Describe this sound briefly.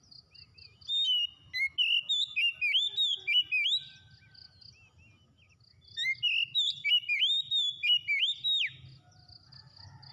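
Oriental magpie-robin singing loud bouts of rapid, varied whistled phrases, four bouts with short pauses between them. In the pauses a faint, evenly pulsed high trill repeats.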